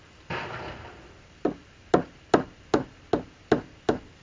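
Small hammer tapping on a screw used as a drift, about two and a half evenly spaced knocks a second, knocking a sailboat's rudder down to free it from its fitting. The tapping starts about one and a half seconds in, after a short rustling scrape.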